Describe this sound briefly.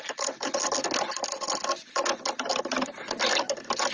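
Irregular metal clicks, knocks and scraping as grips work on a brass compression isolation valve on copper pipe.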